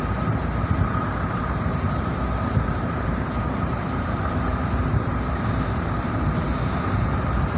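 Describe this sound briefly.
A ship's diesel engine running steadily during a berthing manoeuvre.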